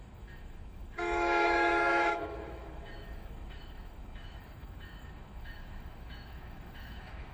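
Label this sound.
train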